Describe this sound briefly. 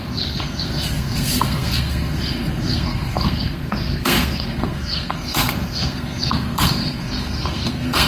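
Kitchen knife mincing garlic on a wooden cutting board.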